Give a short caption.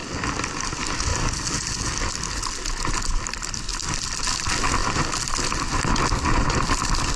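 Wind buffeting a helmet camera's microphone and skis running over snow on a downhill run.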